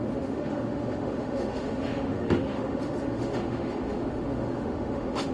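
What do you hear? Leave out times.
A few sharp clicks and knocks, spread out, from a plastic meat-injector syringe being handled while white wine is drawn up and injected into a raw turkey in a metal roasting pan. Under them runs a steady low hum.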